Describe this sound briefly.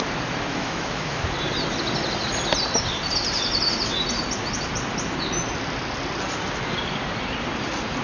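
Songbirds singing in woodland: several bouts of quick trills and runs of short, high repeated notes, over a steady outdoor hiss, with a few short clicks and rustles.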